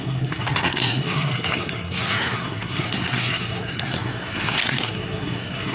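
Crumbly sand-cement broken up by hand, crunching and trickling as grit falls onto a loose pile, with sharper cracks about half a second in and again near the end.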